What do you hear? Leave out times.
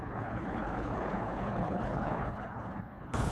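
Diesel semi-trucks pulling belly-dump gravel trailers running and driving past at low speed.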